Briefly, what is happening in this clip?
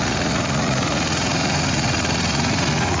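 1981 Roper 22-inch push mower's single-cylinder Briggs & Stratton vertical-pull engine running steadily at full speed while cutting grass.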